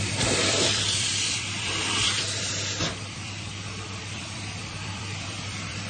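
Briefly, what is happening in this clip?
Numatic Henry cylinder vacuum cleaner running with a steady motor hum and rushing suction as the wand is worked along a carpeted stair edge.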